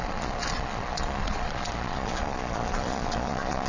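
Steady road and engine noise heard from inside a moving car, with scattered sharp taps of precipitation striking the car's body and windshield, a few each second.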